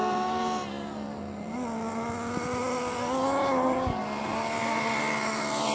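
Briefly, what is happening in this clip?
Radio-controlled off-road buggy driving on asphalt, its motor revving up and down again and again as it speeds past and turns.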